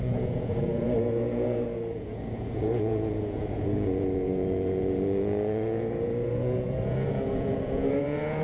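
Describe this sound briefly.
Motorcycle engine ridden hard, heard from on the bike: the revs climb again and again, each climb broken by a gear change, and the pitch falls as the throttle closes for the bends.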